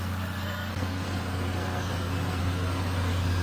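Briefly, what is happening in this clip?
Heavy construction machine's diesel engine running steadily.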